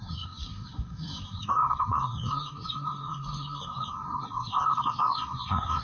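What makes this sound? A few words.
dove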